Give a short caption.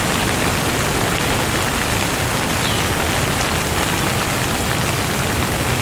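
Steady, even patter of rain with no pitch or rhythm. Chewing breaks off just as it begins.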